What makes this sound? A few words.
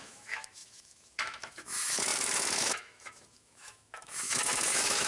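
impact wrench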